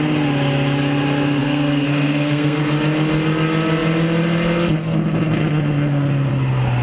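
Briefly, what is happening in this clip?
Mini stock race car's engine heard from inside the cabin, running hard at high revs.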